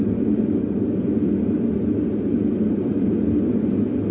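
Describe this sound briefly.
Metal-melting furnace burner running with a steady, even rumble, heating a crucible of copper pipe pieces until they melt for bronze casting.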